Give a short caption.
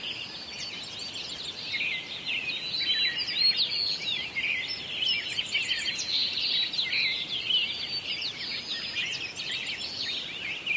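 Many small birds chirping and twittering without a break, with a few quick high trills now and then: a faint birdsong ambience.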